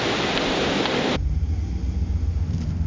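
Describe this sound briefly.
Automatic tunnel car wash running around an open-top Jeep: a loud, steady rush of water spray and spinning brushes.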